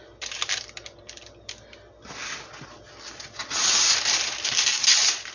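A few light clicks as chocolate-covered pretzels are peeled off a silicone mat. From about two seconds in, a sheet of parchment paper rustles and crinkles, loudest over the last two seconds.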